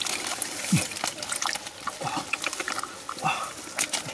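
Gloved hands squelching and digging through thick wet mud, with irregular small wet clicks, pops and sucking sounds. A short low grunt-like voice sound comes about half a second in.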